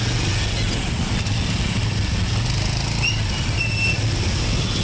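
Motorcycle engine running steadily underneath, close by, in slow, dense city traffic with other vehicles' engines around it; a loud, even low drone.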